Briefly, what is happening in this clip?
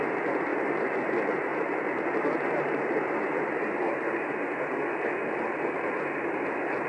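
AM radio reception with no programme audible, just a steady hiss of static.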